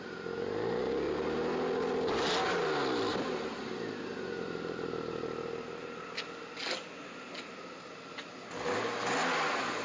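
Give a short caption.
Stock exhaust of a BMW E36 M3's S52 straight-six, recorded at the twin tailpipes.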